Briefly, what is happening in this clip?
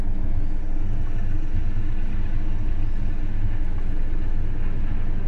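A steady, low droning rumble.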